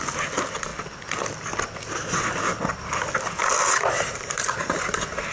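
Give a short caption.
Packing tape on a cardboard parcel being slit with a small blade and pulled open: scattered scratching, crinkling and tearing noises with irregular clicks.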